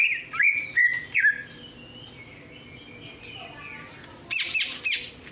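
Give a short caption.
Male greater green leafbird (cucak ijo) singing.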